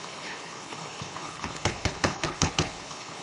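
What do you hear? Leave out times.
Chicken-and-pea curry simmering in a metal pot, bubbling steadily.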